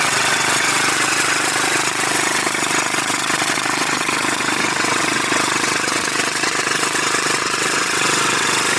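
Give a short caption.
Small engine-generator on a trailer-mounted wood gasifier, running steadily at an even speed on wood gas.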